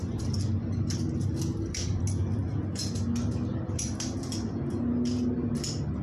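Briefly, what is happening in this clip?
Balisong (butterfly knife) being flipped open and closed, its handles and blade clicking and clacking against each other in quick irregular runs.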